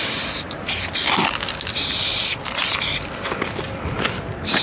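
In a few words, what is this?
spray can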